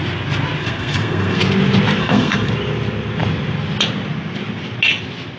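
Low traffic rumble from the street and a glass shop door being pushed through, with a few knocks and a sharp clack about five seconds in, after which the background noise drops.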